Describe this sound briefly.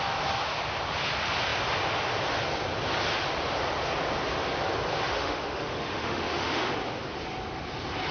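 Boeing 747-8's four GEnx-2B turbofans at take-off thrust during the take-off roll and rotation: a steady jet roar with a whining tone.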